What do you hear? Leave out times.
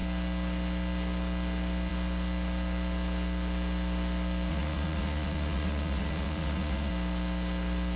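Steady low electrical mains hum with its buzzy overtones, unchanging throughout, with nothing else heard.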